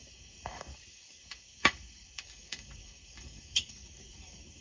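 Insects chirring steadily in the background, with a few sharp clicks, the loudest about two seconds in and another near four seconds.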